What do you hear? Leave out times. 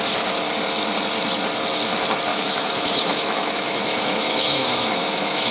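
A handheld power tool running steadily as it is worked over brick paving.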